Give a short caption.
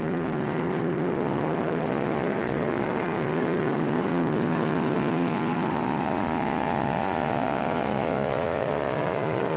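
Convair XFY-1 Pogo's turboprop engine driving its contra-rotating propellers at takeoff power during a vertical liftoff and climb: a loud, steady drone of several held tones over a rushing noise.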